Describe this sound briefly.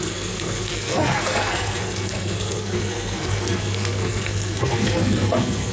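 Sliced onions and whole spices sizzling as they fry in a hammered aluminium pot.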